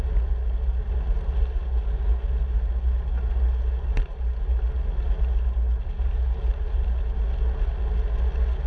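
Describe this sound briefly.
Wind buffeting the microphone of a handlebar-mounted camera on a moving bicycle: a steady heavy rumble with road noise beneath it, and a few sharp ticks.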